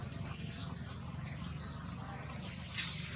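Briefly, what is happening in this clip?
A bird chirping.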